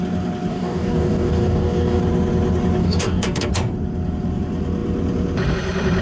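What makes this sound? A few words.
excavator engine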